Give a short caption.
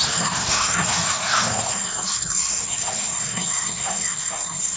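Insects droning steadily on one high note, with a few short faint ticks over it.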